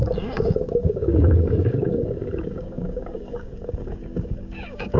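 Underwater sound picked up by a camera in a waterproof housing: muffled rushing and gurgling of water with scattered clicks, swelling into a low rumble about a second in.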